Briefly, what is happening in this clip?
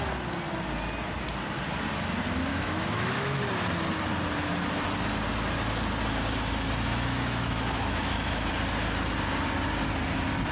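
Pickup truck engines working under load while one truck tows another through deep mud on a recovery strap.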